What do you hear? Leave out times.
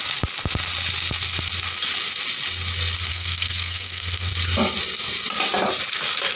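Whole tomatoes sizzling in hot oil in a steel kadai.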